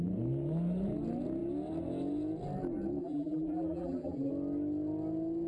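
Porsche 718 4.0-litre flat-six engines accelerating hard from a launch, heard from inside the car's cabin. The pitch climbs steeply, drops at an upshift about two and a half seconds in, then climbs steadily again in the next gear.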